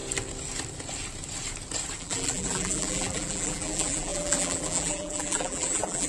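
Wire whisk beating ghee and sugar to a fluffy cream in a glass bowl: quick, uneven clicking and tapping of the wires against the glass, with the soft slap of the thick mixture.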